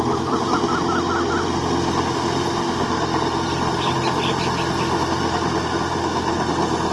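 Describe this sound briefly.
Tractor's diesel engine running steadily under load as it rotavates a flooded rice field, churning the mud into puddle.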